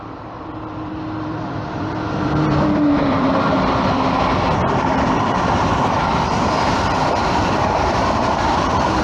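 SNCF TGV Atlantique high-speed trainset passing at speed. Its rolling roar builds over the first three seconds and then holds steady. A humming tone drops in pitch as the leading power car goes by, about three seconds in, and again as the rear power car goes by near the end.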